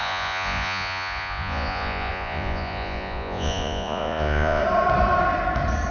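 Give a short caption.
A basketball being dribbled and bouncing on a wooden sports-hall floor during play, with players' voices calling out. The sound echoes in the large hall.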